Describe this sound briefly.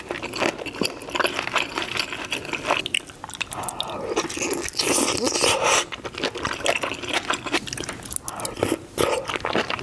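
Close-miked chewing and biting of shrimp and crab meat in a thick sauce: a steady stream of wet mouth sounds, smacks and crackles.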